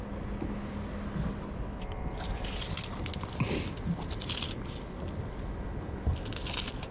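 Plastic packet of fishing hooks crinkling and rustling in the hands, several crackly bursts from about two seconds in, over a steady low background rumble.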